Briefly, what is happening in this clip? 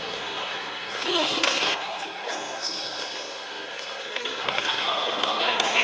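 Indoor futsal game in a sports hall: the ball being kicked and bouncing on the hard floor, with players and onlookers calling out throughout.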